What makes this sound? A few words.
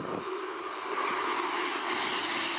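hot spring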